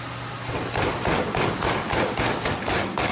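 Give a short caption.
Metal bench scraper chopping pulled oxtail meat on a plastic cutting board.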